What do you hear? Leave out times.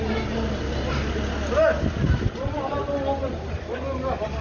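Voices of people talking in a street crowd, overlapping, over a steady low rumble.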